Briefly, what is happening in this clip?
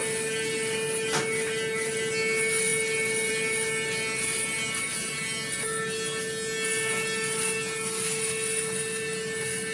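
Electric razor buzzing steadily as a man shaves.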